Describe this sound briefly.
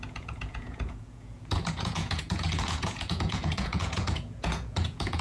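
Fast typing on a computer keyboard.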